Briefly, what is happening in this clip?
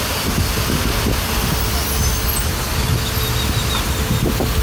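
Street traffic, with vehicle engines running in a steady low rumble.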